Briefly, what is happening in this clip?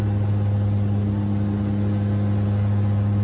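Turboprop airliner's engine and propeller drone heard from inside the cabin while the plane climbs: a loud, steady low hum with a few higher overtones.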